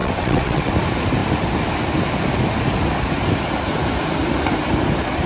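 Steady rush of a shallow, rocky mountain stream, with wind buffeting the microphone.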